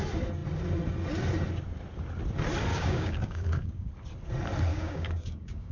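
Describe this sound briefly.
Wind rushing over the microphone and the sail's cloth flapping and rustling overhead in the breeze, with a few louder gusts and brief cracks.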